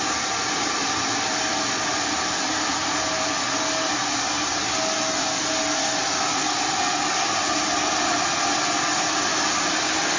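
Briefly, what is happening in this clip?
Industrial machinery running steadily: a loud hiss with several held hums and whines, slowly growing louder.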